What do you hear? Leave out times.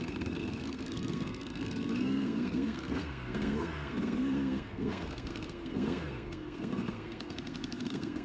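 Yamaha YZ250 two-stroke dirt bike engine revving up and down as it is ridden along a trail, the pitch rising and falling again and again.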